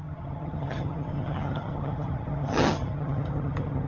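Handling noise as a motorcycle rear wheel is worked up into place: a few light clicks and a short scraping rush about two and a half seconds in, over a steady low rumble.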